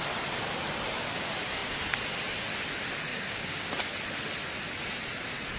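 Steady rush of running water, an even hiss with no change in level, with a few faint ticks about two and four seconds in.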